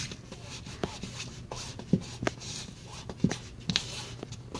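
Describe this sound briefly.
Fabric wall decal being peeled back from the wall and pressed and rubbed flat again by hand: irregular crackling, crinkling and short peeling rips from the adhesive-backed fabric.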